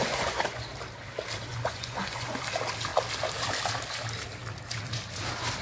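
Dog wading through shallow river water, its legs making a run of small splashes over the stream's trickle.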